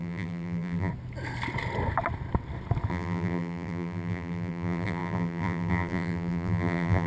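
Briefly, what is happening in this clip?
Water lapping against a kayak's hull.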